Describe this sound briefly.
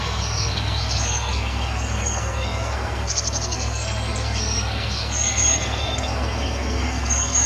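Dawn chorus: many songbirds chirping and singing at once, with one short high call repeated over and over.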